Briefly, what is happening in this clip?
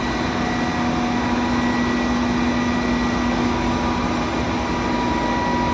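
Robot vacuum cleaner running: a steady hum of its suction fan and drive motors, with a faint whine.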